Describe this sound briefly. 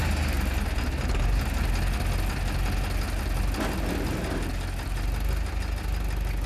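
An engine running steadily with a low rumble, starting abruptly at the outset.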